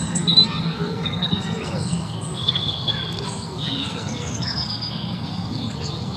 Mile End, Colchester, Essex, UK - Highwoods Country Park
People on a walk, birds, trucks.